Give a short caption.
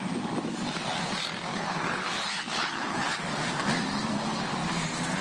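Several motocross bikes racing round a dirt track, their engines revving up and dropping back again and again, overlapping one another as they pass.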